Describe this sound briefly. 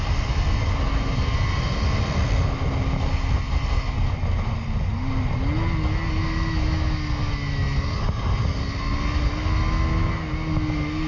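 KTM Duke 250's single-cylinder engine running at steady revs under way, with heavy wind rush on the microphone.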